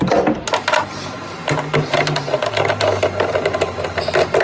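A hand wrench working the 10 mm bolts that hold the motor housing of a Dri-Eaz centrifugal air mover, giving a run of quick, uneven clicks.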